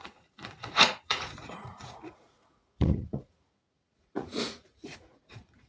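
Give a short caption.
A large plastic Coca-Cola bottle being handled, with scraping and crinkling.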